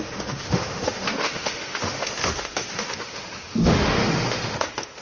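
Big fir tree coming down: many sharp cracks as limbs snap and broken branches and needles rain down through the surrounding trees. About three and a half seconds in there is a heavier crash with a deep rumble, then it dies away.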